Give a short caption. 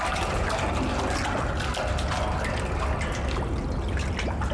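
Water sloshing and gurgling beneath a metal grate, rising and falling in uneven surges.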